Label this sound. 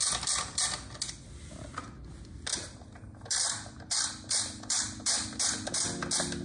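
ratchet wrench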